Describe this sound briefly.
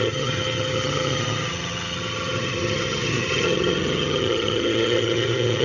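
Motorcycle engine running under way, its pitch falling and rising with throttle and gear changes.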